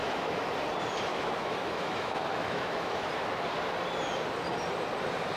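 Passenger cars of a train rolling past on the rails: a steady rush of wheels on track, with a couple of light clicks about half a second in.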